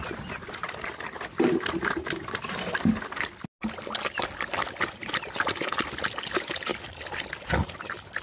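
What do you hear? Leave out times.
A group of pigs slurping and chomping watery slop from a wooden trough.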